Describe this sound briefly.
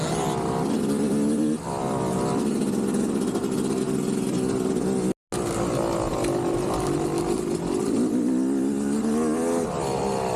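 Motocross dirt bike engine revving up and down over and over, its pitch climbing and dropping with throttle and gear changes.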